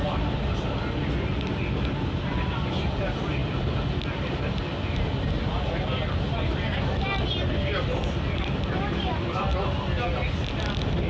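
Walt Disney World Mark VI monorail (Monorail Black) running at speed, heard inside the passenger cabin: a steady low rumble, with passengers' voices chattering over it.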